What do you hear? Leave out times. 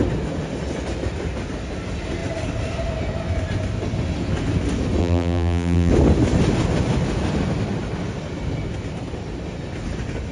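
Freight train passing close by.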